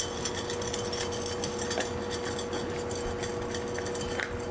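A corgi eating from its bowl: many quick crunches and clicks of food against the bowl, over a steady hum.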